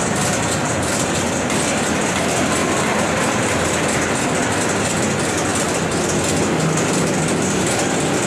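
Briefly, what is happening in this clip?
Factory machinery and a long belt conveyor running in a large metal-roofed hall: a steady mechanical din with a fast fine rattle.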